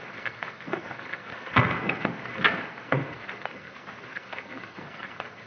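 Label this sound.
car crash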